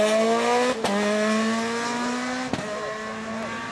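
Rally car engine pulling hard as the car accelerates away, its pitch climbing steadily, with two quick upshifts about a second and just under three seconds in, each marked by a short crack and a drop in pitch.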